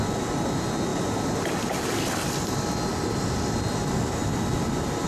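Steady low rumbling noise, with a short splash of water at the landing net about two seconds in.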